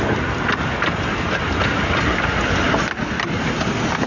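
Miniature railway steam train running: a steady rushing rumble with a few irregular sharp clicks.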